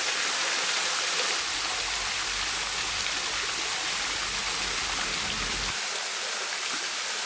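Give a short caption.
Small waterfall, a thin curtain of water falling over a rock ledge and splashing into a shallow pool: a steady rush and patter of falling water.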